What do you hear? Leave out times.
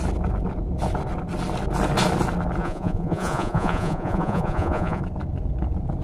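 Noodles boiling in a stainless-steel pot on a gas stove, stirred and separated with tongs: a steady low rumble of burner and boiling water.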